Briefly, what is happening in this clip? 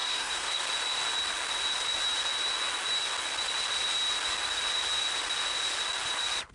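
Hair-dryer brush blowing.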